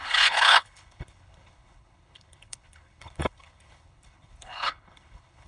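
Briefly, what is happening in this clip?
Blue-and-gold macaws giving short, harsh squawks and croaks at irregular intervals, sometimes several in quick succession, with quiet gaps between.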